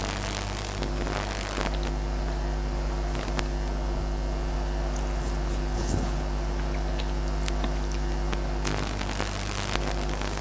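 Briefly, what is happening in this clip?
A steady low electrical hum under faint soft sounds of fingers mixing rice and fried water spinach on a plate.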